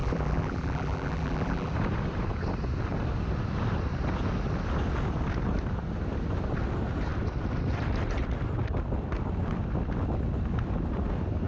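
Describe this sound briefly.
Heavy wind buffeting on a head-mounted camera's microphone while riding a scooter at speed, loud and steady, mixed with the scooter's road and engine noise.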